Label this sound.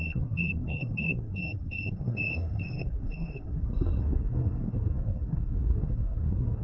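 variometer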